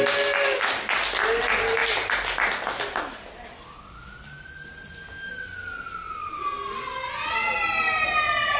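An acoustic guitar's last chord rings out under a short burst of applause with a cheer, which dies away about three seconds in. Then a siren wails, rising and falling in pitch and growing louder toward the end.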